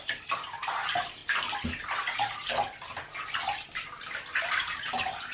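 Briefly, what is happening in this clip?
Bath water being scooped by hand and splashed over a pug puppy standing in a shallow bathtub, with irregular splashing and trickling.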